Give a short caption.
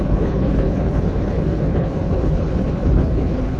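Volvo B7TL double-decker bus on the move, heard from inside the lower deck: its 7-litre six-cylinder diesel runs steadily under a low rumble of road noise, with a steady whine that slowly rises and falls in pitch.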